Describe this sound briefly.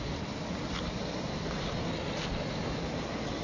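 Steady rush of a shallow river and a small waterfall, with wind buffeting the microphone and a few light clicks.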